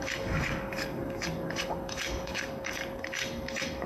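A small nut being spun by hand onto a bolt, its threads and the parts in the fingers giving a string of light, irregular clicks, about three a second. A faint steady hum sits underneath.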